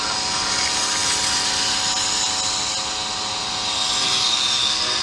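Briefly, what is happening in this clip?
Moped's small 50 cc two-stroke engine running at a steady speed, an even high-pitched drone.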